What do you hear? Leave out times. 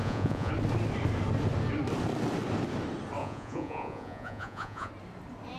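Indistinct voices and calls over a steady noisy rumble inside an enclosed theme-park ride building.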